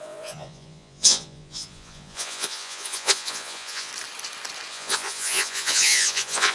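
Scattered light taps, clicks and scuffs of hand work on an asphalt-shingle roof: tools and aluminium roof mounts being handled and knees shuffling on the shingles. One sharp knock comes about a second in, and the taps crowd together a little before the end.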